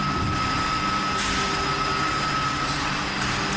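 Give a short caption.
Hydraulic foam-cutting press running with a steady motor hum and whine.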